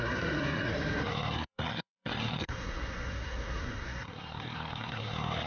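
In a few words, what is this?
engine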